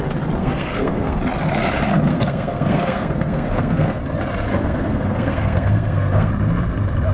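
Steady rumble of distant engines, with a low drone that grows stronger about five and a half seconds in.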